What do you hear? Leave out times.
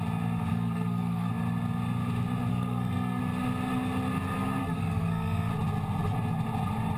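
Mini Miglia race car's A-series four-cylinder engine at racing speed, heard from inside the stripped cabin.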